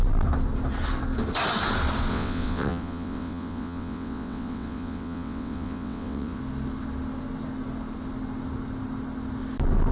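Car driving noise heard from inside the cabin: loud low road and engine rumble, a short hiss about a second in followed by a click, then a quieter steady engine hum while the car waits, until the loud driving rumble cuts back in abruptly near the end.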